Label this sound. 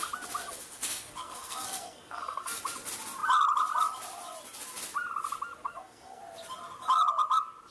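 zebra dove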